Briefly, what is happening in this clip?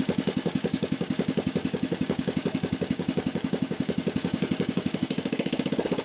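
Small single-cylinder OHV engine, a Motoyama, running with a steady firing beat.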